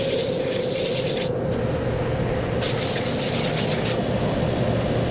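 A dust collector runs with a steady hum. Over it, a hand-held hose nozzle hisses in two bursts: one of about two seconds at the start, and a shorter one a little after the middle.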